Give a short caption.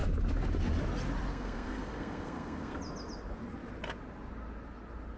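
A car passing by.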